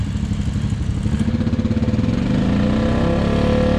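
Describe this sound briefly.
ATV (quad bike) engine running under way, its revs repeatedly rising and falling.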